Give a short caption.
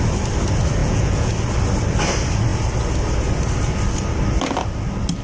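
Steel tool parts clinking a few times as the atomizer removal tool is fitted and screwed onto a marine main-engine fuel valve, over a steady low machinery drone.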